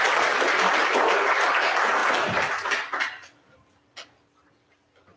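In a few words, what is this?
applause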